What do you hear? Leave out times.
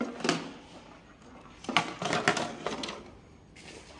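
Plastic stretch wrap crinkling and rustling as it is pulled off a scooter, with scattered clicks and knocks of parts being handled.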